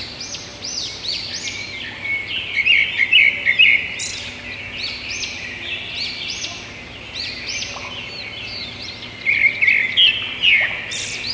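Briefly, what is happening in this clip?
Birds chirping and calling, many short high chirps in busy clusters.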